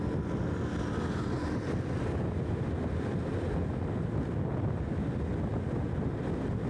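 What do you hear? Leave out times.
Motorcycle riding along: steady wind rush on the rider's microphone mixed with engine and road noise, with a low engine hum that fades in and out.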